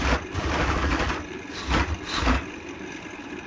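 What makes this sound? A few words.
wood lathe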